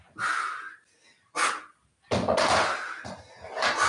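A man breathing out hard in short puffs while doing crunches, four breaths about a second apart, the third the longest and loudest.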